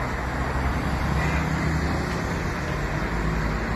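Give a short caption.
Engine and road noise inside a moving city bus.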